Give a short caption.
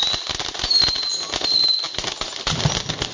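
A mass of baby rockets (tiny firework rockets) firing off in a rapid, unbroken stream: a dense crackle of launches with high whistling.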